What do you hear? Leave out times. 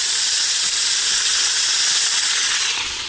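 Cubes of meat sizzling as they fry in hot oil in a cast-iron kazan, stirred with a metal skimmer.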